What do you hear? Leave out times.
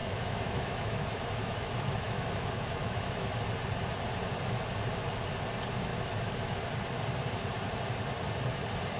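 Steady road noise heard inside a moving car: engine and tyres running on a wet, snow-covered street.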